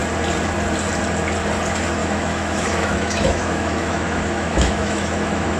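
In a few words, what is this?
water tap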